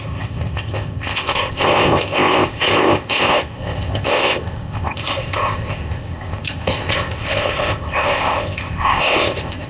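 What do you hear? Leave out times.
Noodles being slurped from a bowl of spicy broth: several runs of short, loud sucking slurps, with quieter mouth sounds in between.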